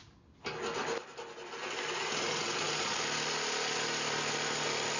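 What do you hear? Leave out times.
Handheld electric power tool cutting through the car's stock steel exhaust pipe.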